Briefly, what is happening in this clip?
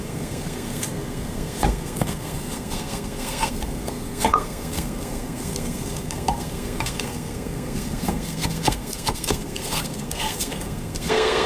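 Kitchen knife cutting a peeled banana on a wooden cutting board: scattered soft knocks and taps.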